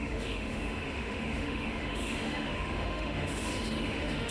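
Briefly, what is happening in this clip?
Electric freight locomotive hauling a rake of empty BCNHL covered wagons as it approaches, a steady rumble growing slowly louder with a faint steady hum.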